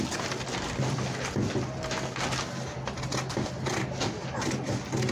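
Scissors cutting through a paper pattern: a run of irregular short snips and paper rustle, with one sharper snip about one and a half seconds in.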